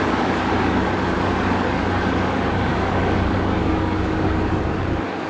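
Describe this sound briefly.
Mitsubishi MG400 motor grader's diesel engine running steadily under load as the grader drives its blade through gravel and dirt.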